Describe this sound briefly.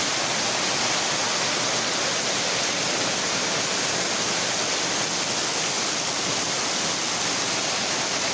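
Heavy downpour, a steady even hiss of rain falling on the yard and roofs.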